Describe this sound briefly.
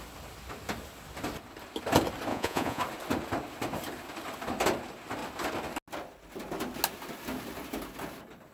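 Irregular knocks, taps and rustling of gear and cloth being handled.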